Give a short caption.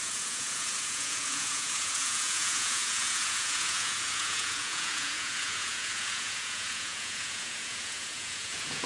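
N-gauge model train running along the track, a steady rolling hiss of wheels and motor.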